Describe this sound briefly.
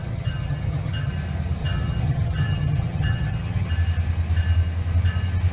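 Virginia Railway Express MP36PH-3C diesel locomotive running with a steady, loud low drone from its engine.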